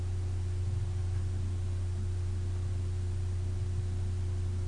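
A steady low hum with a fainter, higher steady tone above it.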